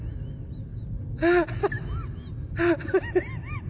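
A voice giving short, high-pitched rising-and-falling cries in two quick clusters, one about one and a half seconds in and another near three seconds, over a low steady rumble.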